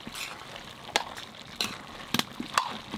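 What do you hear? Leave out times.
Metal spatula stirring mixed vegetables in a metal kadai, with sharp clinks against the pan.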